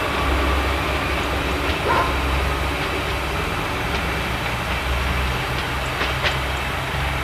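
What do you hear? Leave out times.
Stadler GTW diesel multiple unit moving away, its engine running as a steady low hum.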